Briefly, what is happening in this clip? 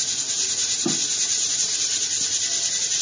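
Dehusked foxtail millet grains rubbing in a stainless-steel sieve shaken by hand, a steady hiss as the loose husk powder sifts through.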